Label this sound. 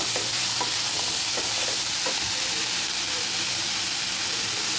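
frying food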